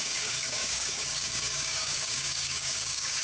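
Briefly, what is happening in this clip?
Pot of broth boiling steadily on the stove.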